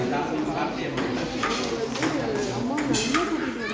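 Several people talking at once in a large hall, with a run of sharp clicks, several of them about half a second apart.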